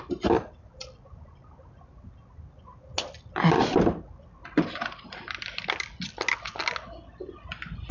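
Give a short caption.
Close handling of succulent rosettes and their soil-clogged roots: scattered crackles, rustles and small snaps as fingers rub off dry soil and pull the plant apart.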